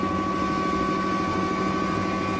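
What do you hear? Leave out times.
Multipurpose grinding mill running steadily while grinding coriander seeds: a constant mechanical whine made of several steady tones over a rough grinding noise.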